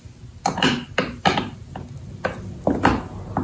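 A metal T-handle wrench handled against a chainsaw's housing: a string of about nine sharp, irregularly spaced clicks and taps.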